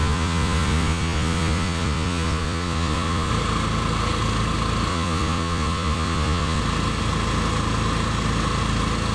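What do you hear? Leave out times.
Honda EU7000is inverter generator's fuel-injected single-cylinder engine running steadily with no load, on its first start-up and break-in run.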